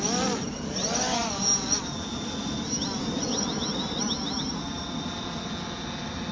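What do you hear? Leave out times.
A DJI Phantom 4 Pro quadcopter's propellers buzzing with a steady high whine.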